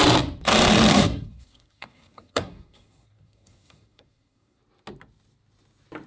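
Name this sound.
cordless drill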